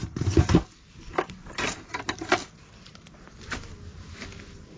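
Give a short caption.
Handling noise while harvesting.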